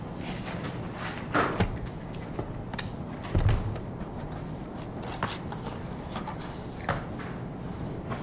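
A paper notepad being handled and set down on a desk: scattered rustles and light taps, with one louder thump about three and a half seconds in.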